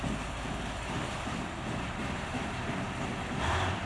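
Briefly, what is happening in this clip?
TU2 narrow-gauge diesel locomotive's V12 diesel engine running with a steady low rumble, freshly started after repair.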